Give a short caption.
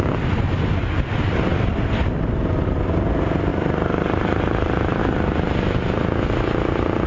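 Rental kart's single-cylinder four-stroke engine (Yamaha MZ200) running hard under the driver on a lap.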